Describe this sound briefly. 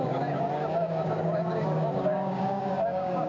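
Several standard-class autocross cars' engines racing at high revs, overlapping, their pitch rising and falling as the drivers accelerate and shift.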